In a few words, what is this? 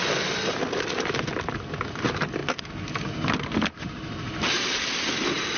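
tractor engine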